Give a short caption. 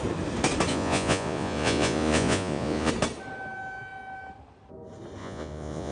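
Battery-powered plastic toy trains running on plastic track, the wheels clicking rapidly over the rail joints.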